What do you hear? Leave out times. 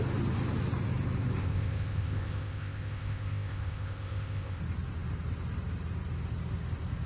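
Diesel engine of earthmoving machinery running steadily under work.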